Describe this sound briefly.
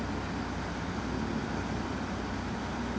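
Heavy diesel machinery running steadily as an Aimix 3.5 m³ self-loading concrete mixer truck turns its drum to discharge concrete down the chute into a trailer concrete pump's hopper.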